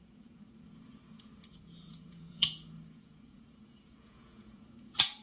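Spring-assisted folding knife's blade and lock mechanism clicking: two sharp metallic snaps about two and a half seconds apart, the second louder, with light ticks of handling in between.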